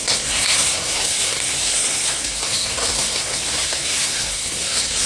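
Chopped garlic, ginger and red chili sizzling in hot sunflower oil in a wok, with a metal spatula scraping and tossing them around the pan.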